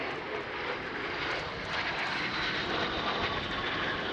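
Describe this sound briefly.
A formation of four jet aircraft flying past low.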